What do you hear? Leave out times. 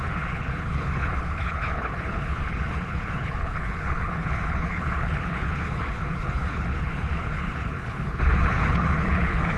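Wind rushing over the microphone of a paraglider's harness-mounted camera in flight.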